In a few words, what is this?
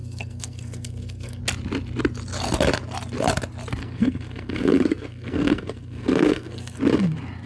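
ice chewing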